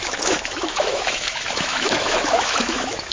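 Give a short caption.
Stream water babbling and trickling, a steady burbling with many small irregular splashes.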